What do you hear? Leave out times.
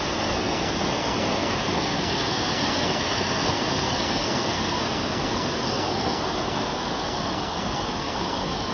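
Steady rush of water pouring down a waterfall.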